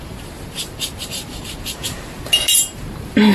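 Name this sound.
paintbrush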